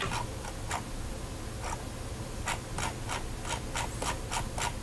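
Computer mouse scroll wheel clicking in quick runs of light ticks with short pauses, over a steady low hum.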